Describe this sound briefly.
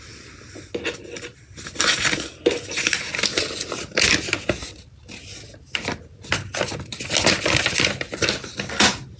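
Paper being torn and crumpled by hand in irregular crackling bursts.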